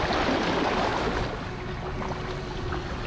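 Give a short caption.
River water rushing over a shallow riffle, with wind buffeting the microphone.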